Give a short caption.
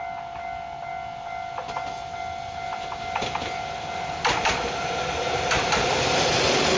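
Single-car diesel railbus approaching on jointed track, its wheels clicking over rail joints.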